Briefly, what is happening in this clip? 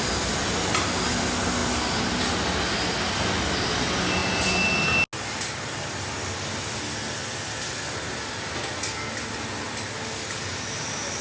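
Glass-processing workshop machinery running steadily, with sharp clinks and clicks of glass being handled in the first part.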